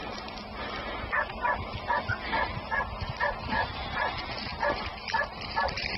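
A dog yelping and barking in a quick, faint run of short yips, about three a second, starting about a second in.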